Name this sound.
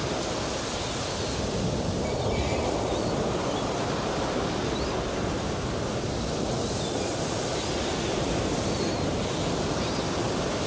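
ocean waves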